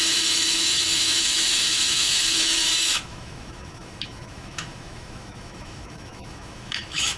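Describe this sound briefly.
DeWalt cordless drill drilling a small hole into the tip of a turned wooden mouse body.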